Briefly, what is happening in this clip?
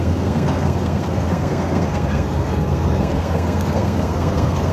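Malkit 997 combine harvester cutting and threshing wheat: its diesel engine, header and threshing machinery running together in a loud, steady mechanical din.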